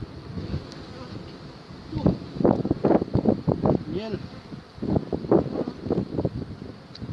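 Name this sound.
honeybee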